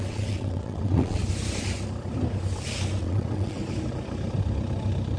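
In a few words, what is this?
boat engine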